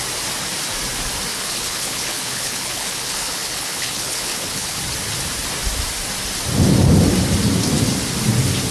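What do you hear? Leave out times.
Heavy rain falling steadily in a thunderstorm.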